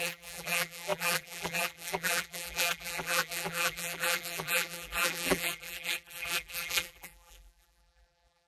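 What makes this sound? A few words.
hand saw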